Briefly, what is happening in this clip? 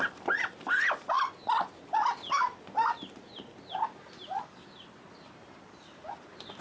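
Muscovy ducks mating.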